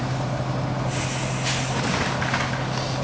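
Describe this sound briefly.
Volvo B9TL double-decker bus on the move, heard from inside on the upper deck: a steady low diesel engine drone under constant body rattles and road noise. Short air hisses from the bus's air system come through, the loudest one late on.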